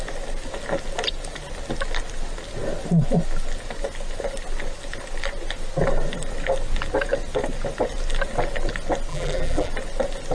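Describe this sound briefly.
Underwater ambience as heard by a submerged camera: a dull, steady wash of water with many faint scattered clicks and crackles.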